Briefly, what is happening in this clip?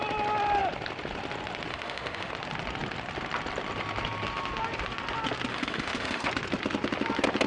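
Many paintball markers firing at once in a dense, rapid crackle of shots.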